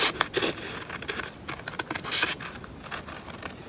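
Scissors cutting printed paper: a few faint, short snips, with light rustling of the paper sheet as it is turned.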